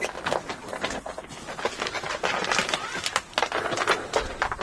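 Footsteps and handling noises: irregular knocks, scuffs and rustles of someone moving about on a wooden floor, with no regular rhythm.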